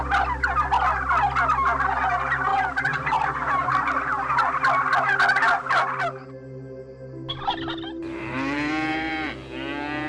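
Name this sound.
turkey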